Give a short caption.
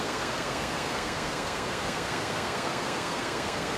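Floodwater rushing through rapids and over a waterfall: a steady, even rush of water noise.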